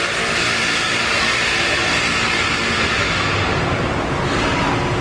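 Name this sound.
monorail train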